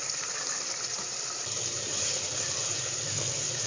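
Watery keema masala sizzling and bubbling in a pot as it is stirred with a wooden spatula, a steady hiss from its liquid cooking off before the mince is roasted. A low rumble joins after about a second and a half.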